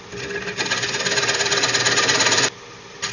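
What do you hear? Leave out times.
Wood lathe running steadily.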